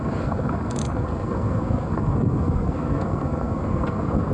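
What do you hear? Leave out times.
Steady low wind rumble buffeting the camera's microphone.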